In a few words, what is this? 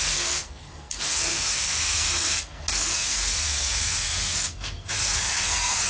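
spray can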